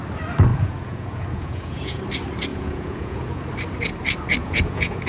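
A knife chopping a bitter gourd on a chopping board: one heavier knock about half a second in, a few crisp cuts, then a quick run of crisp cuts at about four a second near the end.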